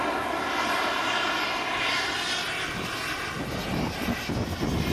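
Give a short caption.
A PST 600R model jet turbine powers a Falcon 120 RC jet in flight.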